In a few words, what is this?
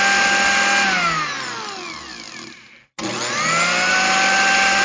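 blender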